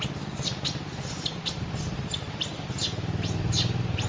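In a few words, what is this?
monkey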